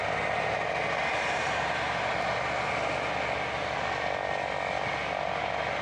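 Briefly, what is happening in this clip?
Twin rear-mounted turbofan engines of a business jet running at low power as it taxis, a steady jet whine with a high-pitched ringing tone over the rush of engine noise.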